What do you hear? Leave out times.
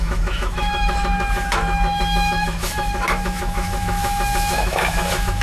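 Short clicks of a spatula against a pan as bread slices are toasted, about six in all.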